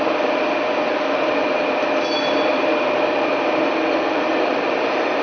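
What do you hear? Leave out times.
WMW 90/3 CNC horizontal boring machine running with its rotary table traversing along the bed.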